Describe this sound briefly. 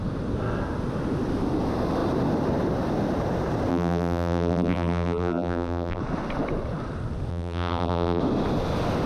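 Heavy surf breaking and churning close around the microphone: a loud, continuous rush of foaming water, with wind buffeting the microphone.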